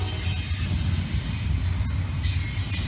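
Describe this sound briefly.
Locomotive air horn sounding a chord in long blasts.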